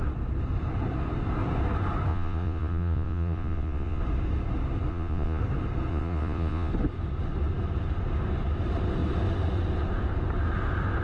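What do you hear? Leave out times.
Bajaj Dominar 400's single-cylinder engine on the move.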